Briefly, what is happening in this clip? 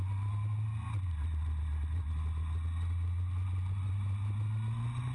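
Honda CBR600F4i inline-four sport-bike engine under way.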